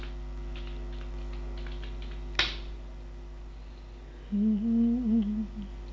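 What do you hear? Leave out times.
Computer keys tapped lightly as a command is typed.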